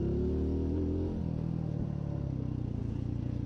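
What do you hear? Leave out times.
Mutt motorcycle's single-cylinder engine running under load over rough dirt, its revs rising and falling again and again as the rider opens and closes the throttle.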